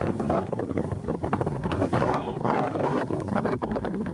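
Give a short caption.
Strong gusting wind buffeting a phone microphone on the open deck of a power catamaran under way, with water rushing and splashing along the hull.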